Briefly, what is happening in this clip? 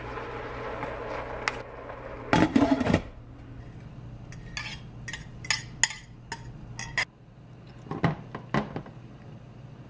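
Cooking sounds: an egg cracked on a ceramic bowl.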